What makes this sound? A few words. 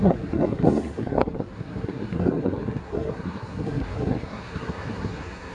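wind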